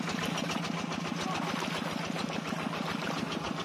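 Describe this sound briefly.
Small engine running steadily with a fast, even beat: the motor used to drag a seine net through the pond.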